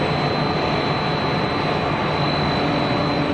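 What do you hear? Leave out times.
Machinery of a core-filled pillow snack production line running: a loud, steady mechanical drone with a high steady whine and lower hums that come and go.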